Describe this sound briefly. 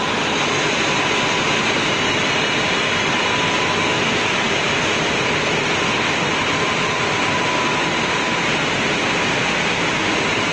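Steady loud rushing noise of a cotton mill's comber room: the combing machinery running and air drawn through the overhead pneumatic waste-collection ducts.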